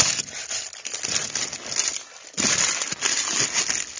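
Crinkling and rustling right at the microphone in irregular bursts, with a louder, longer stretch near the end.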